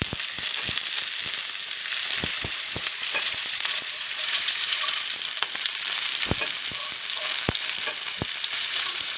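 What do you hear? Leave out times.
River shrimp frying in hot oil in a metal pan: a steady loud sizzle with scattered sharp pops.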